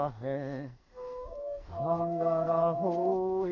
walking session in humid zone - KODAMA session
session while walking in a wet zone of the woods.
Recorded during KODAMA residency september 2009
France, October 2009